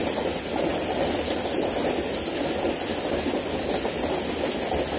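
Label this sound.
rain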